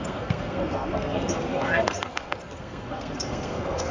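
A football being kicked on a hard outdoor pitch: a few sharp knocks about halfway through, as the ball is dribbled, with players and onlookers calling out throughout.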